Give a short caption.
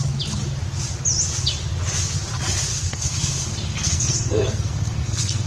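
A steady low motor-like hum runs throughout.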